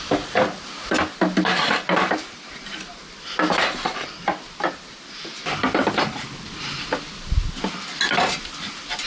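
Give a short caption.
Irregular wooden knocks and clatters as timber boards and a claw hammer are handled on a wooden frame, with a few sharper clinks of the hammer against the wood.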